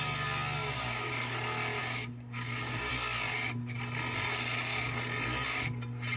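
A small power tool's blade cutting through plastic: a steady motor hum under a rasping cut.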